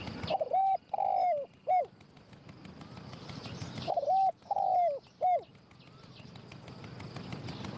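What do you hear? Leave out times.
Spotted doves cooing.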